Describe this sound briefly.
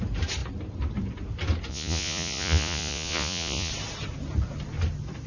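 Wind buffeting the microphone in a fluctuating low rumble.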